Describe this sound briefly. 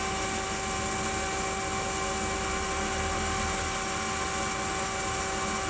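Log band sawmill running.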